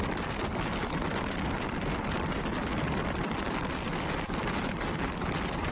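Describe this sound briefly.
Express passenger train running at speed, heard from an open coach doorway: a loud, steady rush of wind on the microphone over the train's running noise.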